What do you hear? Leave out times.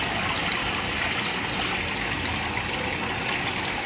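Water trickling steadily into an aquaponics fish tank, with a couple of faint clicks.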